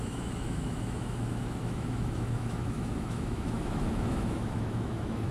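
JR East E233-6000 series electric train rolling along the platform: a steady rumble of wheels on rail, with no clear motor whine.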